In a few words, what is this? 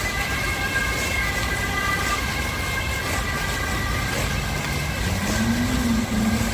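traffic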